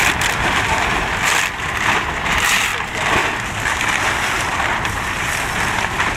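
A large black plastic sheet rustling and crinkling in bursts as it is pulled off a sculpture, over a low rumble of wind on the microphone.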